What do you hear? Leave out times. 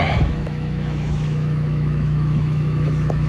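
A steady low mechanical hum.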